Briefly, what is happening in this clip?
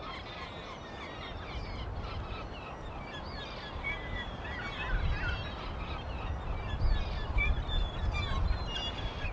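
Many small birds chirping and calling in quick, overlapping short notes over a low rumble.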